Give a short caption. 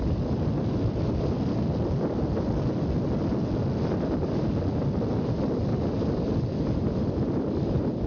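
Steady wind rush buffeting a helmet-camera microphone while riding a Junak M12 Vintage 125 cc motorcycle, a dense low rumble with the bike's running and road noise mixed in.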